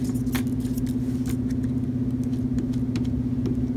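A steady low hum throughout, with a few faint soft scrapes and ticks of a glue stick being rubbed over paper.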